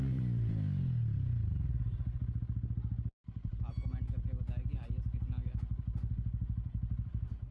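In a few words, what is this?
motorcycle engine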